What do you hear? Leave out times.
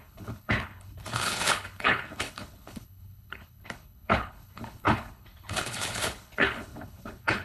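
A deck of oracle cards being shuffled by hand: short rustles and snaps of card against card, coming in uneven bursts.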